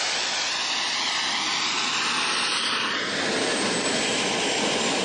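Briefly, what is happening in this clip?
Radio-controlled Hawker Hunter model jet's engine whining and hissing as it taxis across grass.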